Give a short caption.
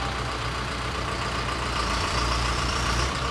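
2010 John Deere 410J backhoe loader's diesel engine running steadily while the backhoe boom and bucket are worked hydraulically.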